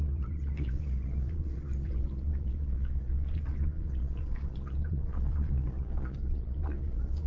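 Steady low wind rumble on the microphone with small, irregular water lapping and dripping sounds over it.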